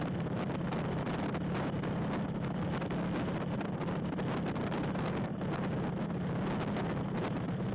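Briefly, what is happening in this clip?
Motorcycle engine running under way, loud.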